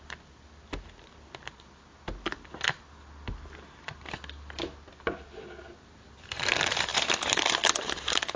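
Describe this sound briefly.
A spatula scraping and tapping thick chocolate batter from a bowl into a piping bag, in scattered soft clicks and scrapes.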